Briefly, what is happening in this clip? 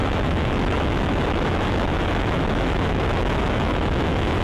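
Motorcycle engine running at steady road speed, buried under loud wind rushing over the microphone.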